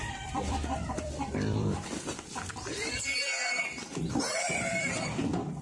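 A pig squealing while tied with rope and being handled: two high-pitched squeals, a longer one about two and a half seconds in and a shorter one about four and a half seconds in.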